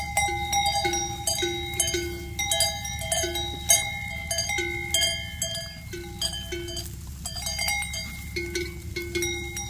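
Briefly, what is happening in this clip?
Neck bells on a herd of grazing goats, ringing and clanking unevenly as the animals move.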